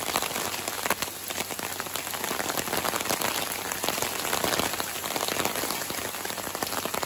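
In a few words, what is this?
rain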